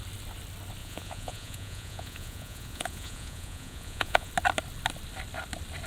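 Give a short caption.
Fried rice (nasi goreng) sizzling in a pan, with a utensil scraping and clicking against the pan as it is stirred.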